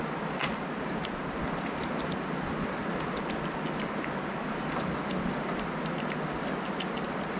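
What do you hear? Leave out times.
Steller's jay feeding at a dish feeder of sunflower seeds: scattered light clicks and taps of its bill on seeds and the dish.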